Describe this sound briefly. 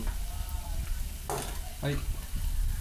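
Sausages, eggplant slices and pork sizzling steadily on an electric hot plate.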